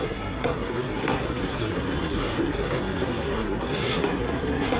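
Heavy earthmoving machinery at work: diesel engines running in a dense, steady din, with a few sharp metallic knocks in the first second or so.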